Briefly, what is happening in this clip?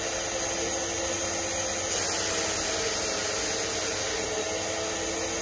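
Turbine of an HVLP paint sprayer running steadily with a whine and airy hiss.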